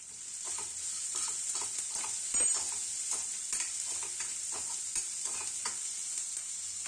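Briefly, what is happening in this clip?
Chopped onion and ginger-garlic paste sizzling in hot oil in a steel kadhai while a spatula stirs and scrapes.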